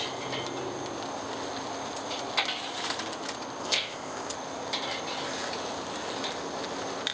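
Ribeye steaks sizzling and crackling on the hot grate over charcoal as they are turned with metal tongs, with a handful of sharp clicks of the tongs against the grate.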